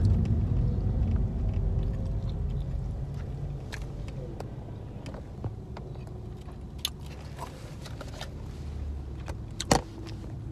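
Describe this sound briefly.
Low rumble inside a car.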